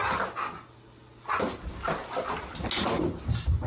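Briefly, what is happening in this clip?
Husky whimpering in short bursts.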